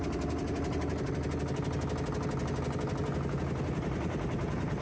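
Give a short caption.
Small motorboat's engine running steadily underway, with a rapid, even knocking beat over a low hum.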